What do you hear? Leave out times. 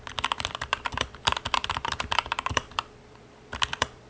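Typing on a Tada68 mechanical keyboard with lubed Gateron Yellow linear switches and lubed stabilizers.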